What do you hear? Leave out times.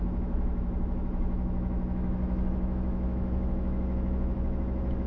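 Campervan engine running steadily as the van drives slowly, a constant low hum.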